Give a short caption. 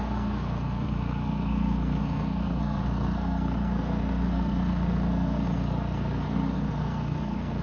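Small motorboat's engine running steadily, heard from on board the boat.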